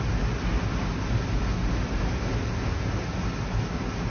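Steady, low rushing noise of the gas-fired furnaces and glory hole burners and their blowers in a glassblowing shop, running without a break.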